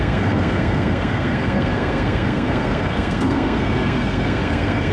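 Gypsum-board PVC laminating machine running steadily as a board feeds under its rollers: an even mechanical noise with a faint steady high whine, and a light click a little after three seconds in.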